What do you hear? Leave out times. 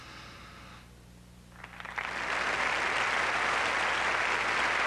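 Audience applauding.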